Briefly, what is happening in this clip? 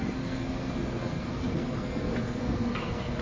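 Inside a Metrolink commuter train at speed: the steady running rumble of the coach and its wheels on the rails.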